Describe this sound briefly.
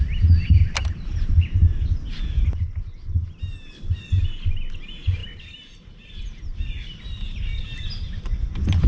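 Songbirds chirping and calling over low, uneven rumbling thumps.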